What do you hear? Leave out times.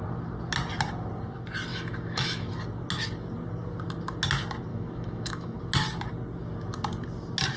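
Metal spoon clinking against a glass bowl while stirring a liquid strawberry gelatin mixture.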